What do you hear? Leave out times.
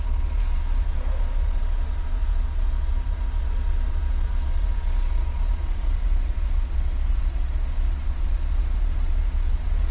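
A CNC tool grinding machine running, giving a steady low hum with a stack of higher tones above it. A few faint, brief higher-pitched sounds come and go over it.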